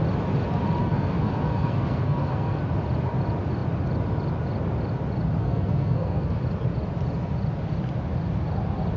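Twin-engine jet airliner on final approach to land: a steady low rumble of its engines, with a faint steady whine over it in the first half.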